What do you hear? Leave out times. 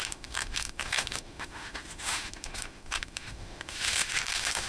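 Paper bag crinkling and rustling as it is handled and cut open with scissors, with scattered sharp clicks.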